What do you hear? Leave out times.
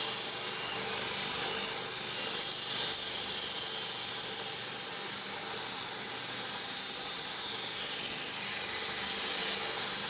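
Shop-built 180 mm disc sander running, with a plywood piece pressed against the abrasive disc and sanded in a steady grind.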